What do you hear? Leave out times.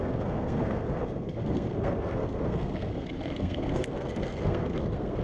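Mountain bike descending a loose gravel and rock trail at speed: steady wind on the microphone and the rumble of tyres over stones, with scattered clicks and knocks as the bike rattles over rocks.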